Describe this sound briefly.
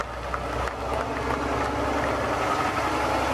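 Diesel engine of a Western Star semi-trailer truck running as the truck drives past at close range.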